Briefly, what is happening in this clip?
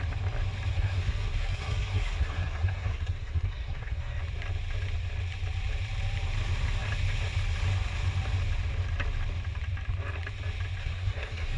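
Airstream rushing over a wing-mounted action camera on a hang glider in flight: a steady, heavy low wind rumble with a hiss above it that rises and falls a little in the gusty air.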